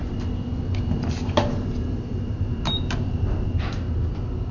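Steady low hum with a faint high whine in a small elevator hall, broken by several light clicks and taps and one very short high beep a little past the middle.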